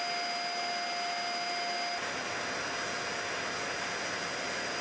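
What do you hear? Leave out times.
Dyson Small Ball upright vacuum cleaner running steadily.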